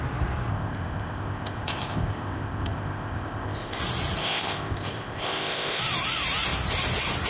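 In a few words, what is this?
power drill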